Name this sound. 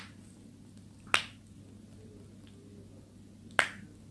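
finger snap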